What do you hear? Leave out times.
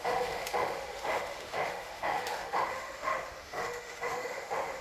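G-scale toy steam locomotive running around its track.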